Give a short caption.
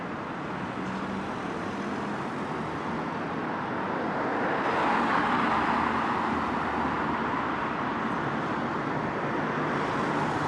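Busy road traffic: cars driving past, with a steady rush of engine and tyre noise that swells several times as vehicles pass close and ebbs between them.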